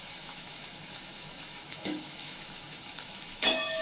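Sliced onions sizzling steadily in hot mustard oil in a metal kadai. Near the end a metal spatula strikes and scrapes the pan with a ringing clang as stirring begins.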